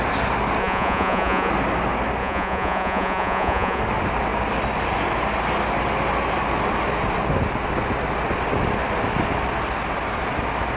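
Steady highway traffic noise from passing cars and trucks, with wind buffeting the microphone.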